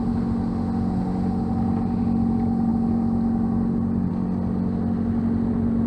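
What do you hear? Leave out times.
A sailing yacht's auxiliary engine running steadily at constant speed, a low even drone, with faint wind and water noise.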